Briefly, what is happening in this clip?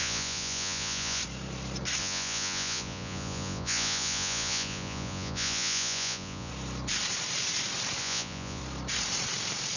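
Air-plasma cutter arc hissing steadily with its compressed air as a CNC-guided torch cuts 3/16-inch mild steel plate.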